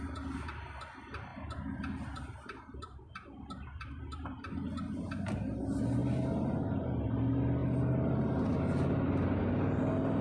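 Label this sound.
car turn signal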